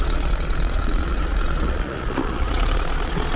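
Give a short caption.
Fiat-Allis 8D crawler bulldozer's diesel engine running under load as the machine climbs onto a trailer, with repeated clanks and knocks from its steel tracks and the ramps.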